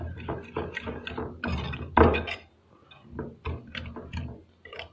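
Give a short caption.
Wire whisk beating a runny batter in a ceramic bowl: quick, irregular clicks and scrapes of the metal against the bowl.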